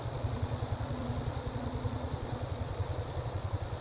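A vehicle engine running steadily with an even, rapid low pulse, joined by a faint steady hum for a couple of seconds in the middle.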